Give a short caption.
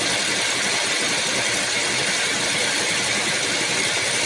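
Metal lathe running steadily, its motor and headstock drive giving a constant hum with several steady tones while it turns a metal blank.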